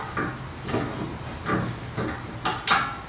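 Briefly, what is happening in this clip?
Metal cart parts knocking and clinking as they are handled and fitted together.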